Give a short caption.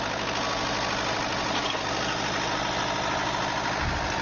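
Kubota L285 tractor's diesel engine running steadily as its forks work a heavy sawn slab onto a pile.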